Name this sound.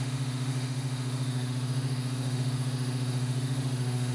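drone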